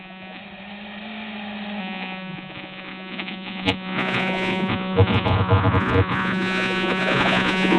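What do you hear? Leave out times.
Rally car engine revving hard as it approaches on a dirt stage, the pitch climbing and dropping back at several gear changes. It is loudest as it passes close by, with tyre noise on the loose dirt.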